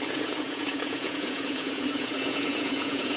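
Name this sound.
salt grinder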